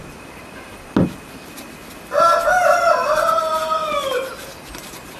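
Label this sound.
rooster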